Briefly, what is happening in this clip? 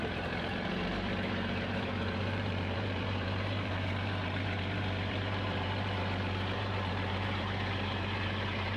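Boat engines running steadily, a barge's among them.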